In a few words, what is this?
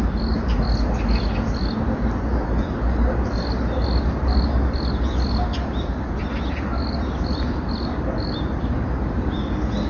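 insect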